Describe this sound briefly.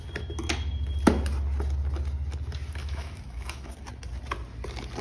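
Packaging being handled and opened: plastic and paper crinkling and rustling, with scattered sharp clicks and knocks.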